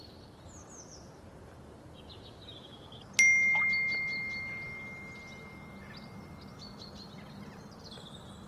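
Smartphone text-message notification: a single bright ding about three and a half seconds in that rings out and fades slowly over several seconds, with birds chirping throughout.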